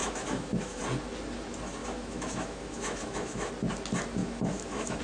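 Marker pen writing on paper: faint scratching strokes, with a few soft taps about four seconds in.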